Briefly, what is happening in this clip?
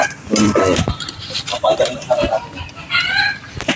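Scattered light clicks and taps from hand work fitting a plastic signal lamp into the sheet-metal rear body of a jeep.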